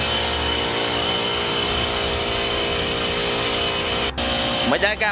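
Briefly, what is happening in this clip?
Rally pickup's engine running steadily at idle.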